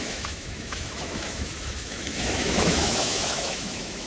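Sea surf washing in around the shallows, with wind on the microphone; a louder wash of water rises about three seconds in.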